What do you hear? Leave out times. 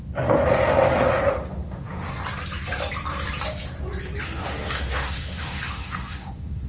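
A cloth being rinsed in a small bowl of water and wrung out, with splashing and trickling.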